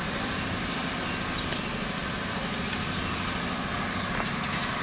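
Steady low hum of an idling engine, with no sudden sounds.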